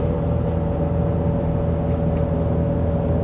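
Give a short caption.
Pepsi drink vending machine humming steadily as its refrigeration unit runs: a low drone with a faint higher tone held over it.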